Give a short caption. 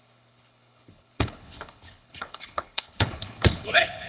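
Celluloid-plastic table tennis ball clicking.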